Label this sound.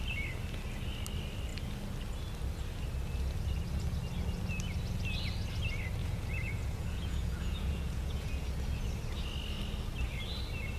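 bird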